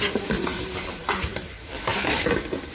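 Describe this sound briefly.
Stacked plastic plates clicking and knocking against each other as they are lifted and set back on a shop shelf: several light, separate clicks.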